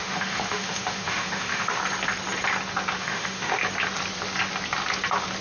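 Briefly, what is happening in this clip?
Marinated chicken pieces (karaage) deep-frying in a pot of hot oil.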